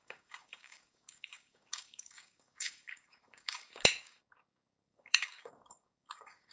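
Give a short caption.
Metal spoon scraping and clinking against a ceramic bowl while scooping rice, with close-up chewing sounds.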